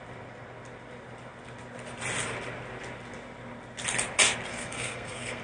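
Gift wrapping paper being torn and crinkled by a small child's hands: a short rip about one and a half seconds in, then a louder spell of tearing and rustling about three and a half seconds in.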